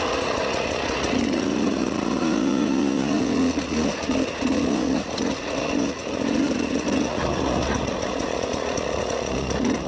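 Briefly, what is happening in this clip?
KTM enduro motorcycle engine being ridden hard, revving up and down over and over as the throttle is worked, with the pitch rising and falling repeatedly.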